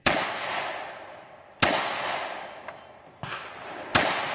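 Handgun fired four times, roughly a second and a half apart, the third shot quieter; each sharp report trails off in a long fading echo.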